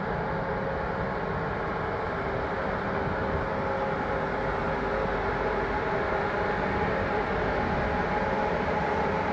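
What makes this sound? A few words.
electric locomotive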